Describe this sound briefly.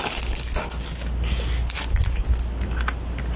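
Cellophane shrink-wrap being torn and peeled off a plastic CD jewel case.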